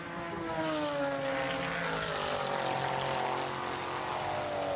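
Racing car engines passing at speed, each engine note falling in pitch as the car goes by; the loudest pass is about two seconds in, and a second falling note follows near the end.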